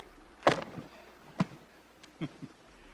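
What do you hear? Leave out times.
A flying insect buzzing on and off with a wavering drone, over sharp crackles and rustles from a stiff sheet of fresh birch bark being handled.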